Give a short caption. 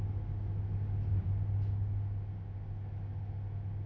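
OTIS 2000 passenger lift car travelling in its shaft.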